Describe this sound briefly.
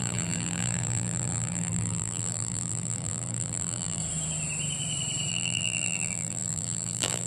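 Insects droning steadily at one high pitch, like crickets.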